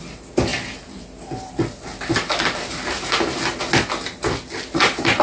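Wire whisk stirring a thick egg-and-flour batter in a plastic bowl: faint, irregular taps and clicks of the wires against the bowl, about two a second.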